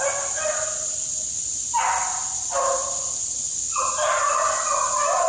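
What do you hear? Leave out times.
A pack of rabbit hounds baying on a rabbit's track: several voices in overlapping, drawn-out bays that come in bouts. A steady high insect buzz runs underneath.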